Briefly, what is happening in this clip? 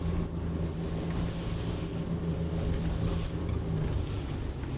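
21 ft Cobia center-console boat running under way on its outboard engine, a steady drone over the rush of the hull through the water and wind on the microphone.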